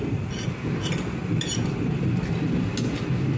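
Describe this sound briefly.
Spoon and fork clinking and scraping against a plate and a rice bowl while scooping rice with string beans and sardines: a series of sharp, irregular clinks scattered throughout, over a low steady background.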